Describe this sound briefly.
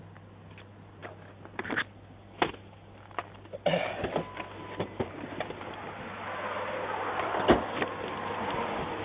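A handful of sharp clicks and knocks.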